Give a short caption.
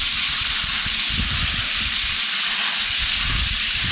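Water spraying steadily from a garden hose's spray nozzle set to shower, pouring into a container of live crawfish to rinse and purge them in fresh water.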